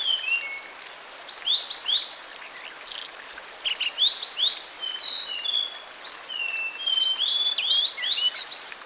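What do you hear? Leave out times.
Songbirds chirping and singing in quick, varied phrases throughout, over a steady rush of falling water.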